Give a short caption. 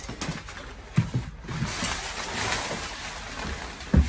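Knocks and thumps of fittings being wrenched out of a truck sleeper's interior during demolition.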